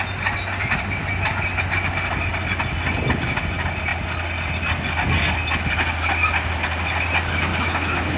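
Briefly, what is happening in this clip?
Bulldozer's diesel engine running steadily at work, with a low hum and a high whine over it.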